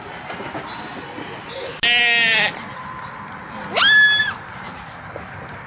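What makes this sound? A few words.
bleating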